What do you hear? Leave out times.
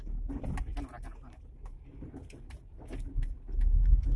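Cab noise inside a Suzuki Carry pickup rolling slowly over a rough, unpaved lane.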